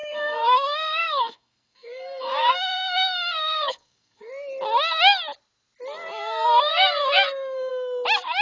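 Maltese dog "singing": about five drawn-out, wavering howls with short breaks between them, each rising and falling in pitch.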